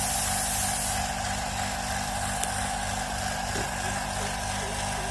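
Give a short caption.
Compressed-air paint spray gun hissing steadily as it sprays paint onto a wall.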